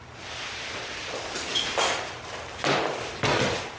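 A horse blanket being handled and pulled off a pony, the fabric rustling, with three sharp knocks about two, three and three and a half seconds in, the last two the loudest.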